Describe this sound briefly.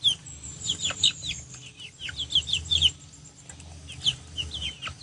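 Young chickens clucking in quick bursts of short calls as they feed from a shared bowl.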